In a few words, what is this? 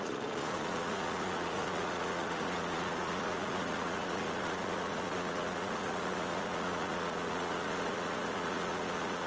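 lawn mower engine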